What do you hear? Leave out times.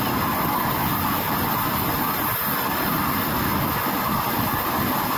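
Propane blowtorch burning with a steady, even hiss of flame as it heats a steel knife blade.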